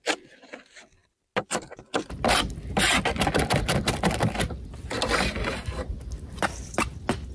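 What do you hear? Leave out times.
Chef's knife chopping fresh parsley on a plastic cutting board. A few separate taps come first.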